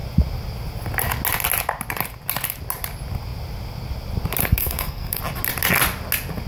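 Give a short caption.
Golden retriever chewing a crumpled plastic water bottle: irregular bursts of crinkling and crunching plastic.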